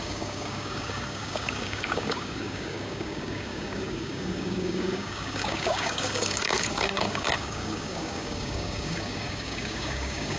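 Swimming-pool water trickling and sloshing as a plastic toy shovel scoops a die-cast toy car out of the water, with a short cluster of sharp splashes and knocks a little past halfway.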